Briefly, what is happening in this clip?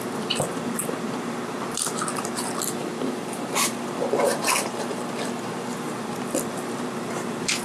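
A person eating close to the microphone: chewing, biting and wet mouth clicks come in scattered spells.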